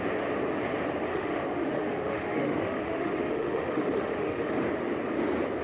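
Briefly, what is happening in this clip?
Ezh3RU1 metro car heard from inside while running through a tunnel: a loud, steady rumble of wheels and running gear on the rails.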